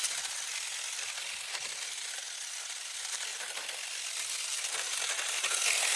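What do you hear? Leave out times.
Four-wheel-drive RC drift car on hard drift tyres, driven and drifted on a gritty cement road: a loud, gritty rattle of tyres and drivetrain that swells and fades with the throttle.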